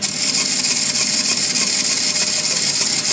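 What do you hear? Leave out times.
Homemade robot dog's mechanism at work.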